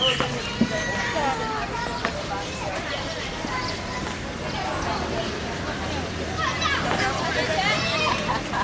三重玫瑰公園, Sanchong Dist., New Taipei City - Children Playground
In the Park, Children Playground
Zoom H4n +Rode NT4